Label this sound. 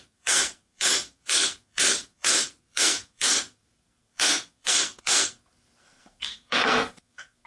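glass tapping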